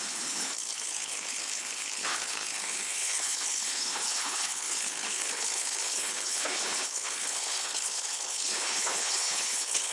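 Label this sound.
power tool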